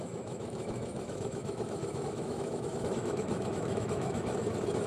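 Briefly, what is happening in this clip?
M1A1 Abrams tank's gas-turbine engine running.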